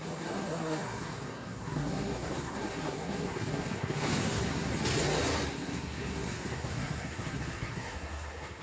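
Small gas engine of a go-kart fitted with a torque-converter drive, running as the kart drives in and pulls up close. It is loudest about four to five and a half seconds in, then runs steadily.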